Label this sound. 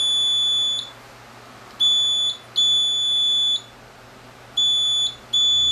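printer alarm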